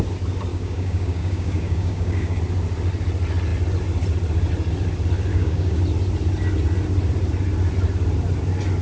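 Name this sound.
diesel locomotive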